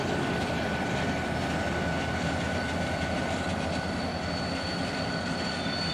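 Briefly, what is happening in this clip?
Short freight train of locomotive, covered hopper and caboose rolling away, its wheels rumbling on the rails with a steady high-pitched squeal.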